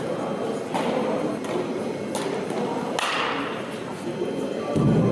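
A baseball bat striking a pitched ball with one sharp crack about three seconds in, over a steady, echoing background, with a few softer knocks.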